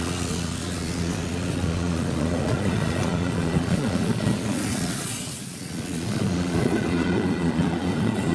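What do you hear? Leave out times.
Passenger train at a station platform.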